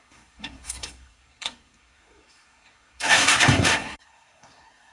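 Keys jingling and clicking at the ignition switch, then the mini jeep's 150 cc motorcycle engine is cranked in one loud burst of about a second that cuts off sharply.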